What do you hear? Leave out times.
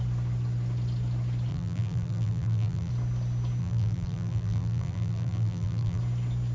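A steady low electrical hum.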